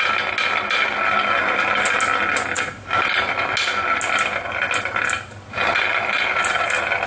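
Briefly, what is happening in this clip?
Many marbles rolling down the wavy grooves of a red wooden HABA slope, clicking and clacking against each other and the wood in a dense rattle.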